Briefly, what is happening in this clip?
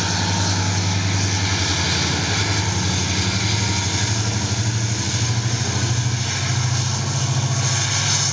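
Freight train passing close by: the diesel locomotives' engines run with a steady low drone while open gondola wagons roll past.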